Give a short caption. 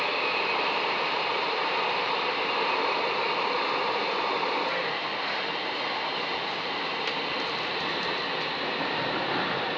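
A Bucharest M5 metro train pulling out of a station and speeding up into the tunnel.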